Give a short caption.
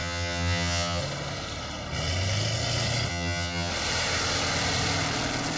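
Heavy tracked armoured vehicle running.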